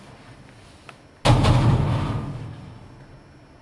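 A door slammed shut once, a sudden loud bang about one and a half seconds in that rings on and fades over about a second, with a light click just before it.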